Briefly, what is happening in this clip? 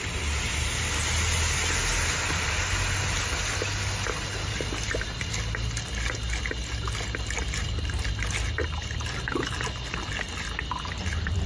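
Water pouring from a jug into a metal pot of dried beans and lentils, a steady splashing stream.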